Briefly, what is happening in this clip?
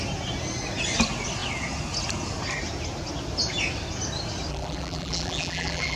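Birds chirping in many short high calls over a steady low background rumble.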